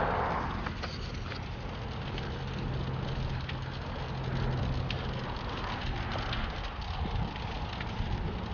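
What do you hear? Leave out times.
Roadside highway ambience with wind and traffic noise.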